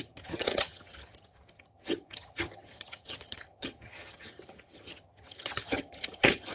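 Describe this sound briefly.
Glossy slime being squished and pressed by hand: wet crackling squelches with sharp clicks and pops of trapped air.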